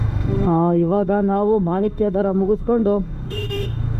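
A motorcycle engine runs steadily under a man's talking, and a short vehicle horn toot sounds near the end.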